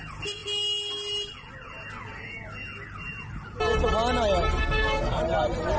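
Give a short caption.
Car alarm sounding.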